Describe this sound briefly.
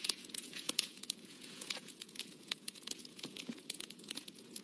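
Paper and photo prints being handled: irregular crinkling, rustling and sharp clicks with no steady rhythm.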